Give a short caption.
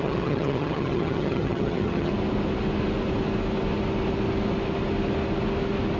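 Two V12 engines, a Ferrari 812 and a Lamborghini Aventador SVJ, at full throttle from a standing start to over 320 km/h, heard together from inside the cabins. Each engine note climbs in pitch and drops at every upshift.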